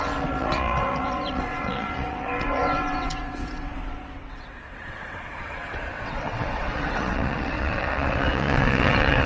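Church bells ringing, several pitches sounding together and struck again about once a second, until they fade out about three and a half seconds in. Then road traffic noise builds up, rising to its loudest near the end as a small flatbed truck drives past.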